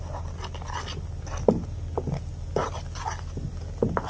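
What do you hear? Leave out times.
Wooden spatula stirring and scraping a thick milk and sugar mixture in a metal karai, in short, irregular strokes.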